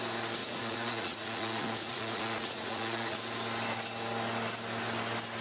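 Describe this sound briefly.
PT 230 envelope glue and strip-applying machine running at speed: a steady motor hum under an even, repeating clatter of its feed and roller mechanism, one stroke per machine cycle.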